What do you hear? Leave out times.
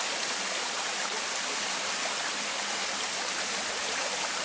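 Shallow mountain creek running over and around stones: a steady rush of water.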